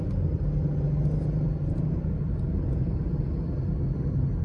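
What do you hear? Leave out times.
In-cabin drive noise of a 2021 Ford Bronco Sport Big Bend: a steady low rumble of road and tyre noise mixed with the engine.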